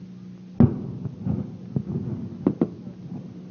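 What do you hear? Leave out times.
Aerial firework shells bursting in a series of booms.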